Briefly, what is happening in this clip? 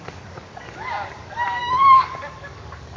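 A woman's voice crying out at a distance: a couple of short high-pitched cries.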